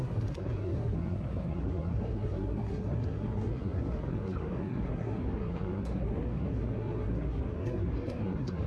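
A dog lapping milk from a plastic tub, faint irregular wet clicks over a steady low rumble.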